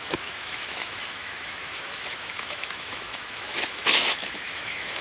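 Footsteps crunching and rustling through dry leaf litter, with a sharp click just after the start and one loud crunch about four seconds in, over a steady background hiss.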